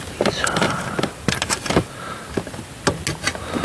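Hobby nippers cutting a part off a Bandai plastic model kit's runner: a few faint clicks and handling noises, with the sharpest snip about three seconds in. The runner is of hard, stiff plastic.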